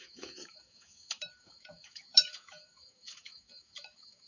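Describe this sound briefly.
Night insects trilling in a steady, high, fast-pulsing drone, over scattered clinks of metal spoons and chopsticks against porcelain bowls during a meal.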